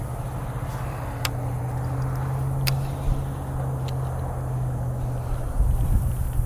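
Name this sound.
boat motor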